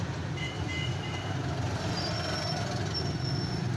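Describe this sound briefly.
Auto-rickshaw engine running steadily, heard from inside the cab while riding in traffic.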